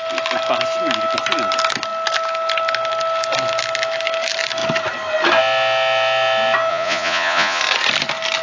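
Hydraulic log splitter forcing a log apart: wood cracking and splintering in many sharp snaps over the steady tone of the machine. About five seconds in, a chord of higher tones sounds for just over a second.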